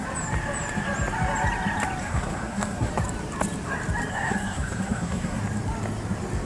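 Roosters crowing, one crow about one and a half seconds in and another about four seconds in, with a quick run of high chirps near the start.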